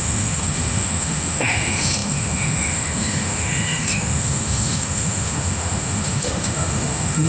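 A continuous high-pitched insect trill over a low, steady background noise, with a few faint clicks scattered through it.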